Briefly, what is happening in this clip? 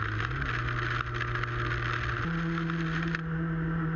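Yamaha YZF-R6 inline-four engine running steadily at cruising speed.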